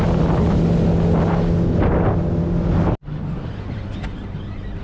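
Outboard-powered fishing boat running at speed, a steady engine hum under rushing wind and water. About three seconds in it cuts off abruptly, giving way to a quieter steady low hum with wind.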